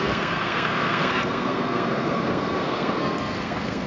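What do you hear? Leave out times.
Engine of the machine towing a large air seeder cart, running steadily at low speed, with the cart rumbling as it rolls.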